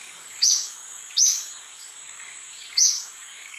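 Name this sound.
bird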